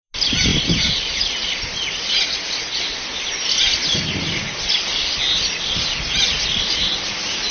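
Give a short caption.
Wild birds chirping and calling in forest, many short calls throughout, over a steady high hiss, with occasional low rumbles.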